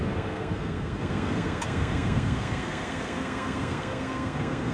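Mk1 Ford Focus 1.8's four-cylinder engine running at low revs as the car reverses slowly across a car park, giving a steady low hum.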